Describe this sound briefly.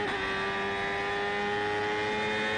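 BMW S1000RR inline-four superbike engine in a Fiat 500 hillclimb prototype, heard from inside the cockpit, running at high revs under hard acceleration. The pitch drops and rises in quick clusters as the car shifts gears and slows for bends.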